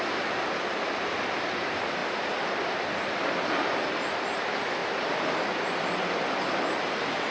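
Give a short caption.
Steady rushing of water churned along the hull of a passing container ship, swelling briefly now and then.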